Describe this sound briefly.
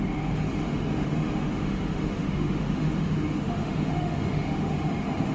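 Steady hum of a passenger train standing at a station platform.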